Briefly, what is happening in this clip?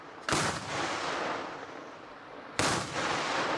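Daytime aerial fireworks shells exploding in the sky.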